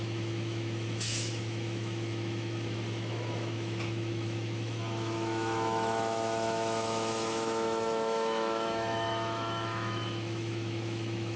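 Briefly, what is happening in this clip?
Multi-axis CNC milling machine cutting a brass part held in a rotary fourth-axis chuck: a steady low machine hum.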